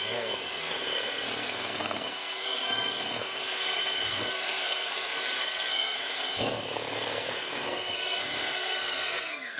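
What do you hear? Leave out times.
Electric hand mixer running steadily with an even whine, its beaters whipping heavy cream in a stainless steel bowl until the cream is nearly at stiff peaks.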